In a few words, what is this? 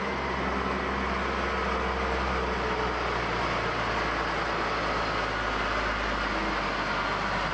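pickup truck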